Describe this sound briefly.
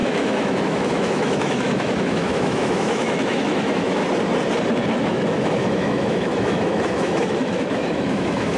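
Freight train cars rolling past close by, their steel wheels on the rails making a steady, loud rumble.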